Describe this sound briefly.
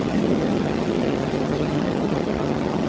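Wind buffeting the microphone over a steady outdoor hiss.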